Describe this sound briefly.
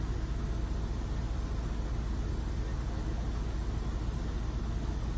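Steady low outdoor rumble with no distinct events, of the kind made by distant engines or machinery.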